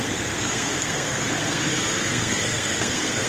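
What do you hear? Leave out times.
Steady, even outdoor background noise with no single sound standing out, and a faint steady high tone running through it.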